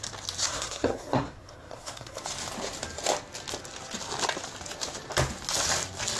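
A cardboard gimbal box being opened and its packaging handled: irregular crinkling and rustling, broken by several sharp clicks and knocks, growing busier near the end.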